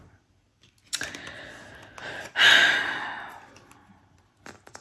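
A woman's long audible sigh: a breath drawn in, then let out loudly about two and a half seconds in and trailing off. It is followed by a few light clicks of tarot cards being handled near the end.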